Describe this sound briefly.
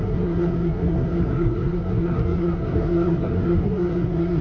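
Small boat's outboard motor running at a steady throttle, a constant drone that holds one pitch throughout.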